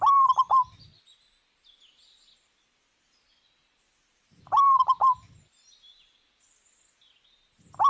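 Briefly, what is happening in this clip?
Zebra dove (perkutut) singing.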